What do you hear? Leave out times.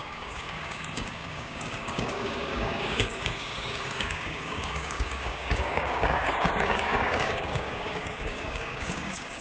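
H0-scale model trains running on the layout. The first part is a low, rough rattle of wheels on track, heard from a camera riding on a train.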